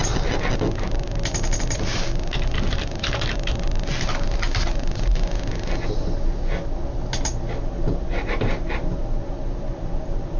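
Typing on a computer keyboard: a run of irregular key clicks, thinning out after about six seconds.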